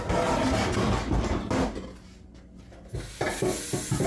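Metal pots and pans clattering as a big cooking pot is dug out. There is a dense rattle for about two seconds, then a quieter moment, then a few separate knocks near the end.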